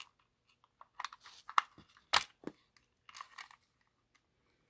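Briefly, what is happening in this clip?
Small jeweller's screwdriver prying and scraping at the snap-on plastic body shell of an HO-scale model locomotive: irregular clicks, scratches and plastic creaks.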